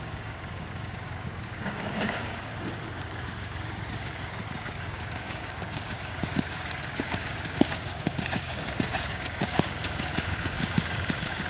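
A horse trotting on arena sand: its hoofbeats come as a quick run of soft thuds and clicks that grow louder about halfway through as the horse passes close by. A steady low rumble lies underneath.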